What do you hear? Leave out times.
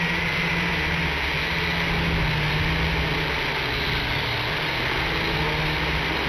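WLtoys V959 quadcopter's four small electric motors and propellers whirring steadily, picked up by its onboard camera, the pitch wavering a little as the throttle changes in flight.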